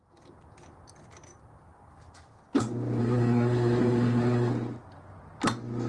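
Atlas metal lathe facing a hard steel nut with a carbide insert: a loud, steady buzzing cut with a low hum and hiss, in two passes of about two seconds each, each starting with a sharp click. Before the first pass there are only faint clicks of handling; the nut is pretty hard, but it's cuttable.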